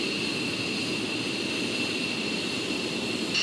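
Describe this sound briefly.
F-16 and F-15E fighter jets' engines running at taxi: a steady high-pitched whine over a rumbling roar.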